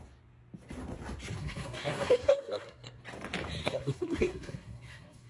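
People laughing in short bursts while a dog has the zoomies, with a few knocks as it dashes about.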